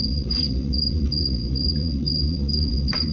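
Insect chirping steadily, a short high chirp repeated about three times a second, over a steady low hum. A few faint clicks, the sharpest about three seconds in.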